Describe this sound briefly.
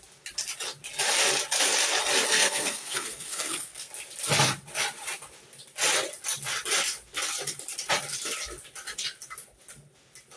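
Kitchen work at the sink: dishes and utensils clattering and knocking, over stretches of running tap water that start and stop.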